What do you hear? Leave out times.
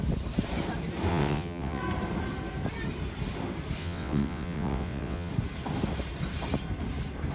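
Pakistan Railways Green Line Express passenger train running: a steady rumble of wheels on the rails, with high-pitched squealing coming and going throughout.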